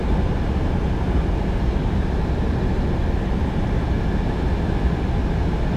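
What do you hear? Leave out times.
Steady flight-deck noise of a Boeing 737-800 in descent: air rushing past the cockpit with the engines' drone underneath.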